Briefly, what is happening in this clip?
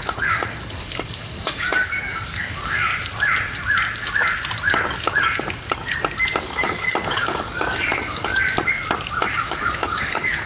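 Heavy cleaver chopping and mincing meat on a thick wooden chopping block.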